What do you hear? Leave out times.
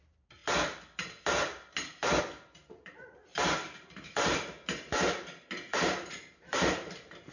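Slide hammer bolted to a car's wheel hub by the lug nuts.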